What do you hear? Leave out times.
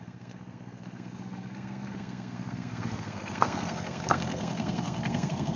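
A car approaching from behind, its engine growing steadily louder as it nears.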